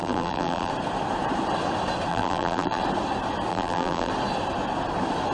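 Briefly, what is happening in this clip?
Freight train cars rolling past: a steady rumble and rattle of steel wheels on rail as a string of empty intermodal well cars goes by.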